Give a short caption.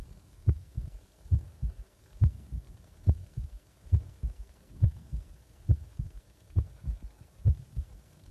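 A human heart at rest, beating steadily.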